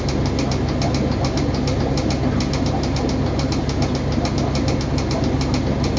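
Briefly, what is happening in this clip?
Aquarium pump running: a steady mechanical hum with a fast, even ticking over it.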